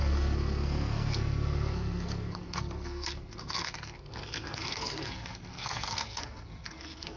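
Plastic toy vehicles handled and knocked together, with scattered clicks and short rattles. A low hum runs underneath at first and fades out about three seconds in.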